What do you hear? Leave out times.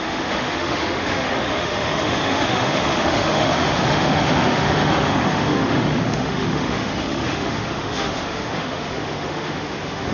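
English Electric Class 50 diesel locomotive, with its V16 engine, approaching and passing at low speed while hauling a train of coaches.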